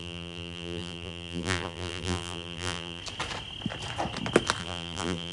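Crickets trilling in a steady high chorus, with irregular footsteps scuffing and clicking over a gritty floor from about one and a half seconds in.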